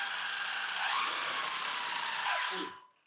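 WLtoys 124016 RC truck held off the ground at high throttle: its sensorless brushless motor and drivetrain whine at high speed while the wheels spin free with the tyres ballooned out. The pitch rises about a second in, then falls and cuts off about three seconds in as the motor winds down.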